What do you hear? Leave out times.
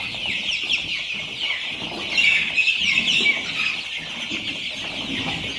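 A large flock of young chicks peeping together in a continuous, dense chorus of high cheeps.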